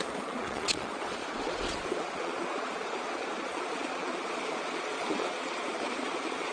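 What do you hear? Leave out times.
Shallow stream running over a stony bed, a steady rushing of water.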